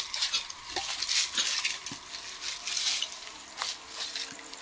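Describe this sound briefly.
Footsteps crunching and rustling through dry leaves and undergrowth, in irregular bursts with a few sharp clicks.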